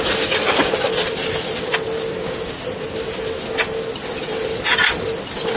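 Fabric lining being pushed and smoothed into a crochet bag: soft rubbing and rustling of cloth and yarn, with a brief louder rustle a little past four and a half seconds in. A faint steady hum runs underneath.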